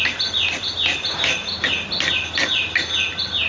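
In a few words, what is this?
knife scraping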